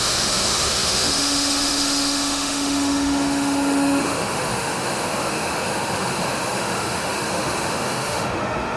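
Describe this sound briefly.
EMCOTURN E65 CNC lathe machining brass bar stock.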